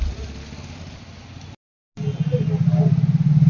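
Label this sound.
motorcycle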